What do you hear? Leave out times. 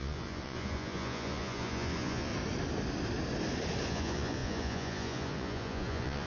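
Ocean surf breaking and washing over sandstone rocks, a steady rushing of water.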